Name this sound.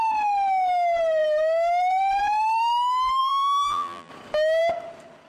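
siren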